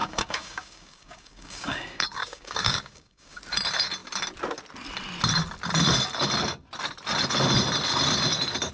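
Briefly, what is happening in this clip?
Aluminium drink cans clinking and rattling against each other as they are pulled out of garbage bags by hand, with plastic bags rustling and glass clinking now and then.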